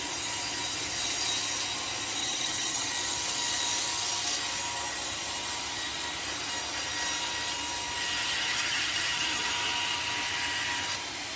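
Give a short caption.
Homemade band sawmill cutting through a large teak timber: steady sawing of the band blade in the wood, with a faint whine from the machine.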